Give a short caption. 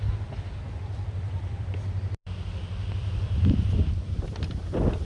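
Wind buffeting the microphone: a steady low rumble.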